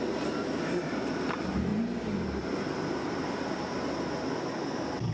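Off-road 4x4 engine running, with one brief rev that rises and falls about one and a half seconds in. About four and a half seconds in, the sound switches abruptly to a steadier engine hum.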